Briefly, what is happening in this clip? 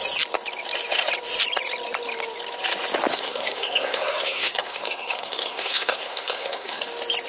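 Scattered sharp clicks and rustling from work on a metal patio sofa frame: nylon webbing straps being pulled tight and a cordless drill being handled as the straps are screwed back in place.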